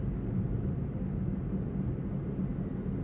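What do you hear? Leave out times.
Car cruising at a steady speed: an even, unbroken rumble of engine and tyre road noise, heard from on board the car.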